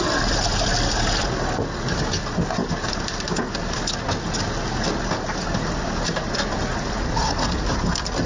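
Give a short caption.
Running, gushing water with scattered sharp clicks and knocks of shellfish and shells being handled.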